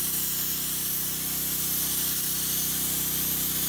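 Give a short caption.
IBIX Trilogy 28 low-pressure abrasive blast gun spraying 120-mesh garnet grit at brickwork at 2 bar: a steady, even hiss that keeps going without a break, over a steady low hum.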